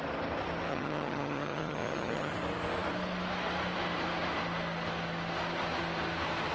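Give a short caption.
Hot Farm class Ford 9000 pulling tractor's turbocharged diesel running hard under load as it drags the weight sled.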